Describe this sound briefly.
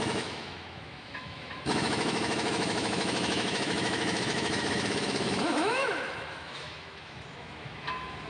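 Pneumatic impact wrench hammering the wheel bolts loose, in four long bursts of rapid hammering with short pauses between them, where the tool's motor briefly whines up or down in pitch.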